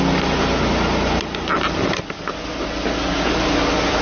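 A Jeep SUV's engine idling with a steady low hum, which drops away about one and a half seconds in with a sharp click; a second click follows shortly after.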